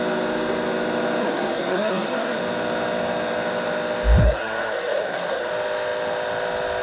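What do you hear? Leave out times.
Pressure washer running steadily, its water jet spraying and rinsing foam off a car's engine bay.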